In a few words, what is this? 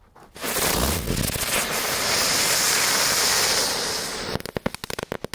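firework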